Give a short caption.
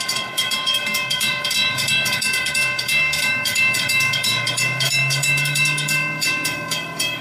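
Railroad grade-crossing warning bell ringing in rapid, evenly spaced strikes while the signals flash and the gate arms lower.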